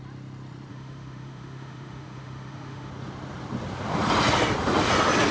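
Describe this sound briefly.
LNER Class 800 Azuma train passing through the level crossing.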